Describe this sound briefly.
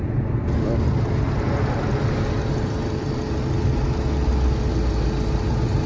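Suzuki Swift's four-cylinder petrol engine running.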